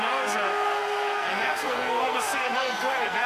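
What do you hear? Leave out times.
Ballpark crowd and players cheering and yelling over each other after a walk-off win.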